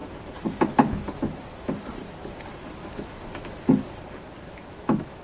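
Brass float-bowl nut being threaded by hand into a Tecumseh carburetor: a few scattered light clicks and taps of fingers and metal parts.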